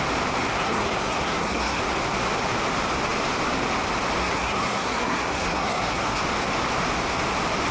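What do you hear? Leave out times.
Heavy rain pouring onto standing floodwater, a steady, even rush with no breaks.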